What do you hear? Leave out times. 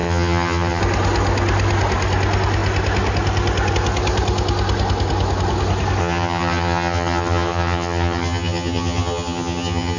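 Diesel engines of an Eicher 242 tractor and a Tata Sumo Gold working hard under load as they pull against each other on a tow rope, with a fast, even chugging beat.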